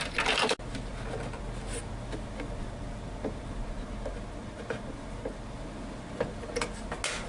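Plastic handling noises from a feed roller being fitted back onto its shaft in a Brother ADS-3000N document scanner. Louder handling noise in the first second stops abruptly, then a few faint clicks and taps follow over a low steady hum.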